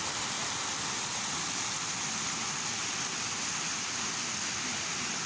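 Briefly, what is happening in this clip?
Water rushing over a rock slope in a small cascade, a steady unbroken rush.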